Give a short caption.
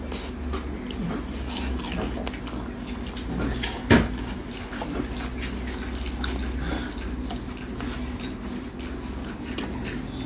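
Hand-eating sounds: fingers mixing and squishing rice and curry on a metal plate, with chewing, over a steady low hum.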